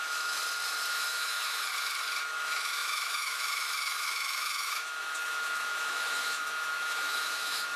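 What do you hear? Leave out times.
Wood lathe spinning a small wooden disc while a hand-held chisel cuts its face: a continuous scraping hiss of the cut.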